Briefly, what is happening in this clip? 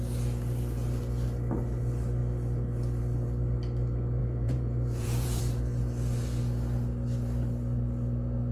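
A steady low machine hum with several fixed pitches.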